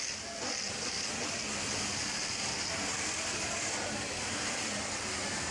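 Garment-factory din of many industrial sewing machines running at once, a steady mechanical whir with a high hiss that swells and fades several times.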